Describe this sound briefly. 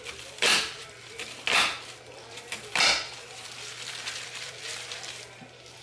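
Knife chopping onions, scallions and shallots on a cutting board.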